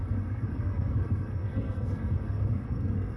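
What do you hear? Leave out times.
Cockpit noise of a Bombardier Challenger 350 business jet rolling along the runway after touchdown. A steady, loud low rumble is overlaid with several steady whining tones from its Honeywell HTF7350 turbofans.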